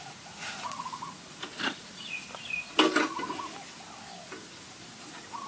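A bird calling, a short trilled note repeated every couple of seconds, over the clatter of soot-blackened cooking pots being handled over a wood fire, with a sharp metal knock a little over two and a half seconds in as the loudest sound.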